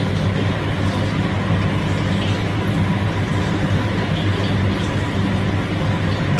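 A steady low machine hum over an even hiss.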